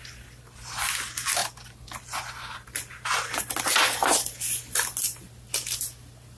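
Page of a large picture book being turned by hand: paper rustling and crackling, loudest in a sharp crackle about four seconds in.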